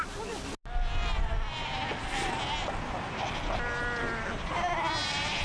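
A Cape fur seal colony calling: many overlapping, drawn-out calls from the seals on the rocks, over the steady sound of surf breaking.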